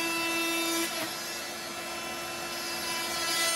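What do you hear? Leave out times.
Milwaukee M18 FUEL cordless oscillating multi-tool running at high speed as its blade cuts into a wooden door-frame header: a steady buzzing whine.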